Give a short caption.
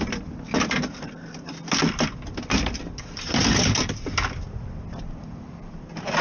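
Knocks and scrapes of an empty hard plastic tote bin being pulled and shifted about on a van's diamond-plate metal cargo floor. They come in several bursts of clatter.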